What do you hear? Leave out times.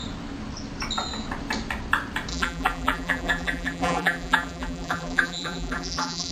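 Coloured pencil scratching on paper in a quick, uneven run of short shading strokes.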